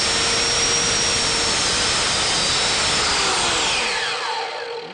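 Electric compound mitre saw running at full speed as it crosscuts a Tasmanian oak board, a steady high motor whine over the noise of the cut. About three and a half seconds in it is switched off and the whine falls away as the blade spins down, followed near the end by a short knock.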